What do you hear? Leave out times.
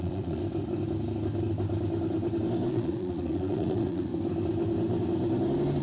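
Engine of a John Deere pulling tractor running loudly while standing still.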